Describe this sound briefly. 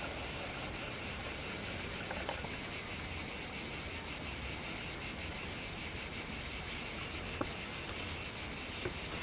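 A steady, high-pitched insect chorus, a fast pulsing shrill that keeps going without a break, with a couple of faint ticks.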